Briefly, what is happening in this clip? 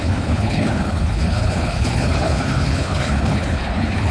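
Light road traffic, a motorcycle and a pickup truck, crossing the bridge over a steady low rumble.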